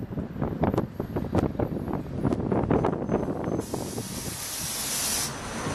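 Inside a moving city bus: the body and fittings rattle and knock over a low rumble. About four seconds in comes a sharp hiss of compressed air, lasting a second and a half, typical of the air brakes as the bus pulls up.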